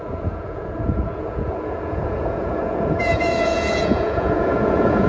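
ČD Cargo class 163 electric locomotive approaching with a freight train, its running noise growing steadily louder. A short, high horn note sounds about three seconds in and lasts about a second.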